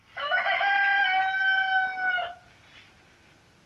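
A rooster crowing once: a single long call of about two seconds that stops abruptly.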